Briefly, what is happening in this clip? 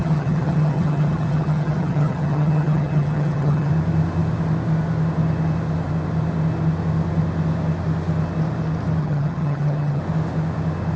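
Boat engine running steadily: a low, even drone with a quick throb.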